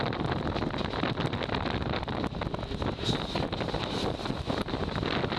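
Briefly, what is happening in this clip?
JR Kure Line train running, heard from inside the carriage: a steady rumbling noise with many small clicks and rattles, and a thin steady high tone over it.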